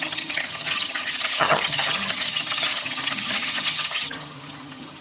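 Rawon spice paste sizzling in hot oil with lemongrass and kaffir lime leaves, stirred around an enamelled pot with a silicone spatula. The sizzle is loud at first, then drops to a lower level a little past three and a half seconds in.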